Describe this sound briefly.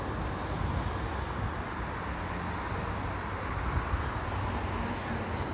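Steady low rumble of road traffic on a city street, swelling slightly a couple of times.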